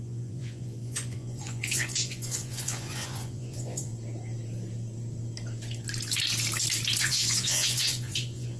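Water splashing and dripping in two short spells, the second louder, as wild chili leaves are rinsed and handled.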